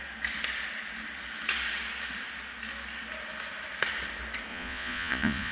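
Ice hockey play around the net: skates scraping the ice in a steady hiss, with about six sharp clacks of sticks and puck, the loudest near the end, over a low hum of the rink.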